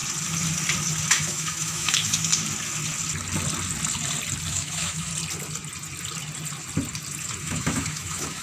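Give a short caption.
Kitchen tap running a steady stream into a stainless steel sink, splashing over water spinach being rinsed, with now and then a light knock or clatter.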